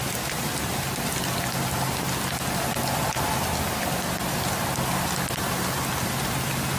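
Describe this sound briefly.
Wood campfire burning: a steady soft hiss with irregular sharp crackles and pops from the logs.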